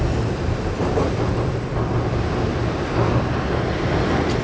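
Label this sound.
train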